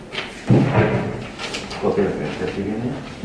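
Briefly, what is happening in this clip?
A manila paper envelope being opened and the papers inside handled: irregular paper rustling, crinkling and tearing sounds with sharper snaps now and then.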